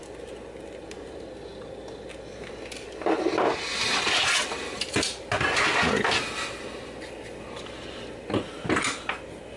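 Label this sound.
keyboard parts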